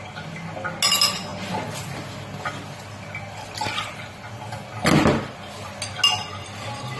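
Metal spoon clinking and scraping against a ceramic bowl: a quick cluster of clatters about half a second in, a louder knock of crockery with a dull thud about four and a half seconds in, and one more sharp clink soon after.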